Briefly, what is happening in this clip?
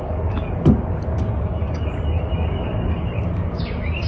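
Outdoor background noise, a steady low rumble.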